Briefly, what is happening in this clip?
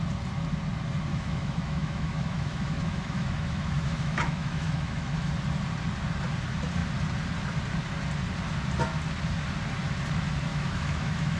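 Napa cabbage cooking in a frying pan on a gas stove over a steady low hum and a hiss. Scattered clicks and knocks of utensils on the pan.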